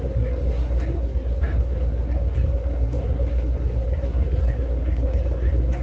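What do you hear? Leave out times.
Small irregular clicks and licking sounds of a Pomeranian feeding from a shallow bowl, over a steady low hum with two held tones.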